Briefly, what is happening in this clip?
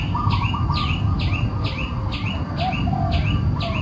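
Birds calling in a flooded forest.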